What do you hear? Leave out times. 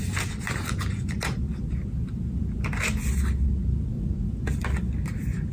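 Small cosmetic product packaging being handled and opened: soft, scattered rustling, scraping and light clicks of cardboard and plastic.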